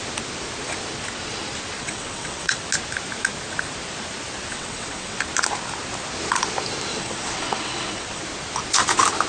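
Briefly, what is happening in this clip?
Sharp taps and small cracks of an egg being knocked on the edge of a split green bamboo tube and broken open. They come as a few separate clicks.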